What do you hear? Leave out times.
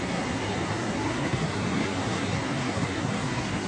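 Steady din of heavy city road traffic, mixed with a BTS Skytrain metro train running away along an elevated concrete viaduct. The noise stays level throughout, with no sudden events.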